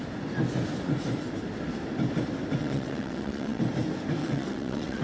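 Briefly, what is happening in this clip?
Freight train of tank wagons rolling past at close range: a continuous rumble with the wheels clacking over the rail joints in repeated clusters as each wagon's bogies pass.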